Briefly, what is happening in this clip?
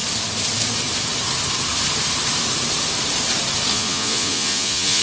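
Meat and vegetables sizzling steadily in olive oil on a Blackstone propane flat-top griddle, with a few sharp clinks of a metal spatula on the griddle.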